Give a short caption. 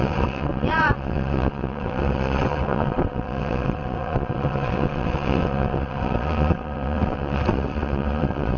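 Outrigger boat's engine running steadily under way, with wind and water noise.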